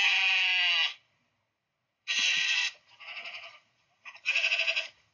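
Four bleats from a goat-or-sheep-like farm animal, with dead silence between them. The first is the longest and loudest and falls in pitch; a later one wavers.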